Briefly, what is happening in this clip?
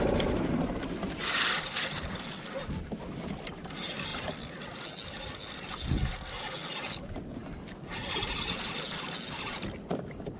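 Suzuki 2.5 hp four-stroke outboard running steadily at trolling speed.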